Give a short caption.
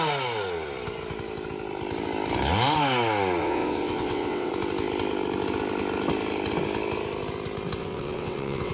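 Stihl MS 440 two-stroke chainsaw, its engine revved up and dropping back again and again in quick bursts.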